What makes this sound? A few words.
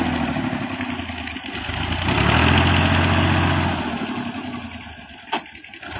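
tractor engine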